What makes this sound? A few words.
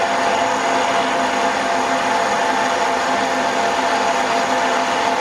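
drill press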